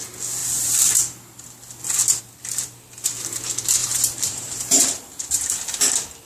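Wax paper rustling and crinkling in short, irregular bursts as hands unroll and press out croissant roll dough on it.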